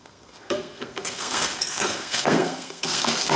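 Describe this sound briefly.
Plastic packaging crinkling and rustling, with sharp clicks and knocks of plastic parts being handled.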